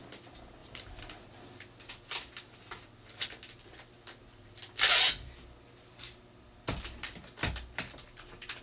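Trading cards in rigid plastic top loaders and sleeves being handled on a table: scattered light clicks and plastic rustles, with one short, louder rustle about four and a half seconds in and a couple of soft thumps near the end.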